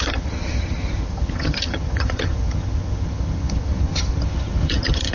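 Small metal bolts and washers clinking as they are handled and fitted onto a solar panel mounting bracket: scattered sharp clicks, several in quick succession around one and a half and four and a half seconds in. Wind buffets the microphone, growing much louder from about one and a half seconds in.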